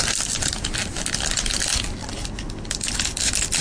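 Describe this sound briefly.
Foil trading-card pack wrappers crinkling and rustling as the packs are handled and stacked, in spells with short pauses between.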